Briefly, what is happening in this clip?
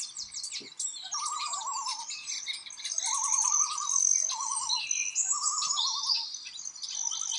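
Several birds singing together.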